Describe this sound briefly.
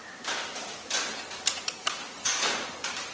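Irregular light metallic clicks and taps of a ring spanner working the top-cover bolts of a CAV injection pump as the cover is snugged down, with the pump being handled on the bench.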